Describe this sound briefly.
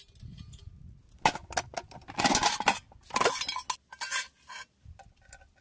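Metal clinks and clicks as a camp gas stove and an aluminium mess tin are handled.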